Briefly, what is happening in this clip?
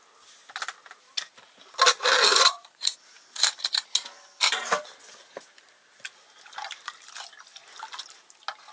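Kitchen work with water and metal cookware: irregular splashing and dripping mixed with clinks and knocks of pots and utensils.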